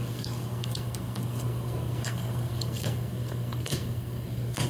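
Homemade wood-glue slime being pressed and poked with the fingers, giving a scatter of small sharp clicks and pops, the two loudest near the end.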